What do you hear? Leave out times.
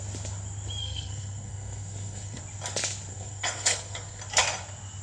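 Big Game 17-foot two-person metal ladder stand clanking and knocking as it is walked upright and leaned against a tree, in scattered sharp knocks.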